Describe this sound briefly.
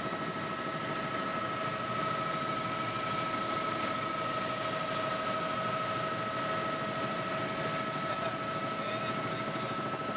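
Helicopter cabin noise in flight: steady engine and rotor noise with constant high-pitched whining tones over it.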